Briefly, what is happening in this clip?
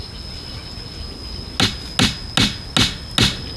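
Sharp blows of a hand tool struck over and over in uneven groups: three.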